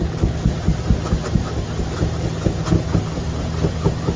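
Kitchen knife chopping shredded cooked chicken breast on a plastic cutting board, soft quick knocks about three to four a second, over a steady low hum.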